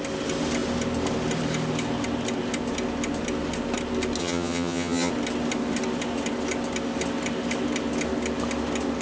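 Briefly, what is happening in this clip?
A clock ticking steadily over a steady hum.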